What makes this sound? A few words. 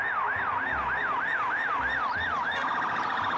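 siren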